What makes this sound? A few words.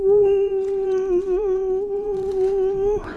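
humming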